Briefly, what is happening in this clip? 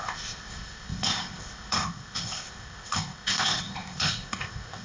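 Spatula tapping and scraping against a stainless steel frying pan while stir-frying vegetables: irregular clicks and knocks.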